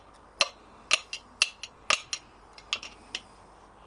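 Sharp metallic taps with a short ring, about two a second, on a VW Beetle piston and cylinder barrel as the piston is tapped through to expose its gudgeon pin. The taps grow weaker and sparser and stop about three and a half seconds in.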